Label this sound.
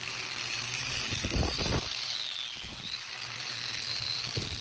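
welder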